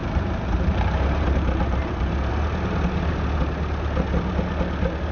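Antique Allis-Chalmers tractor engine running at low speed, a steady low rumble that grows a little louder about half a second in.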